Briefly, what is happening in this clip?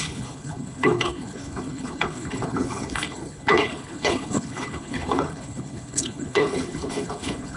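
Wooden spoon stirring a thin, watery curry in an aluminium pot, the liquid sloshing, with a handful of sharp knocks as the spoon hits the side of the pot, over a steady low hum.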